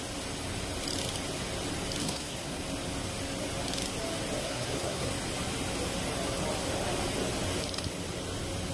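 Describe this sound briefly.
Steady hiss of workshop noise, with a few faint clicks from a socket ratchet turning a bolt in a diesel cylinder head.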